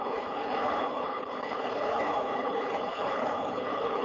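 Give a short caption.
Hand-turned stone quern (chakki) grinding lightly roasted broken rice into flour: the upper millstone is turned continuously on the lower one, giving a steady, loud stone-on-stone grinding rumble.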